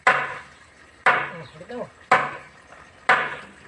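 Sledgehammer striking a wooden board set on top of a blue PVC well pipe, driving the pipe down: four blows about a second apart, each with a short ringing decay.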